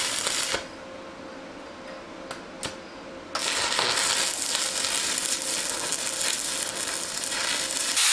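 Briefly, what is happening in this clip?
Steel fabrication noise in several loud stretches that start and stop abruptly: electric arc welding on steel, and a hand-held angle grinder grinding steel.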